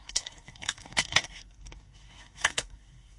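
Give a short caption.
Paper backing card tearing and the clear plastic blister crinkling as a blister-packed tool is opened by hand.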